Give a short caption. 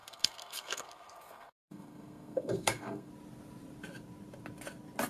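Scattered small metallic clicks, taps and scrapes as an aluminium cover plate is handled and lifted off a panel of screws.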